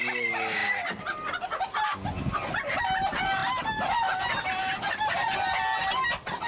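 Chickens in a coop clucking and squawking. Short calls follow each other quickly from about two and a half seconds in, as a small bantam is grabbed by hand inside the coop.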